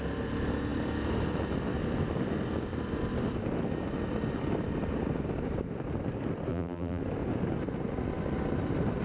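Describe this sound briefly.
Suzuki V-Strom 650's V-twin engine running at road speed on a winding road, its note rising and falling gently, under a steady rush of wind on the rider's microphone.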